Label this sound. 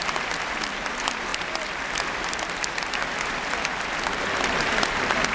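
crowd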